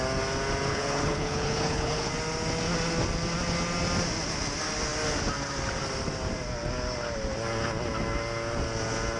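Racing kart engine heard from the kart itself, revving up in pitch along the straight, dropping back about four and a half seconds in as the driver lifts for a corner, then picking up again.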